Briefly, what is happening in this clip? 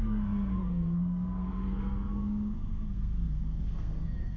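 Toyota Corolla AE111's 1.6-litre 4A-FE four-cylinder engine, heard from inside the cabin, revving hard. Its pitch climbs under acceleration and drops sharply several times at gear changes and lifts for corners.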